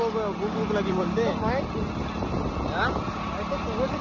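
Motorcycle engine running steadily while being ridden, with wind buffeting the microphone, under voices talking.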